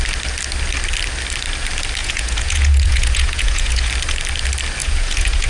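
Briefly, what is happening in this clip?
Wind buffeting the microphone as a low rumble.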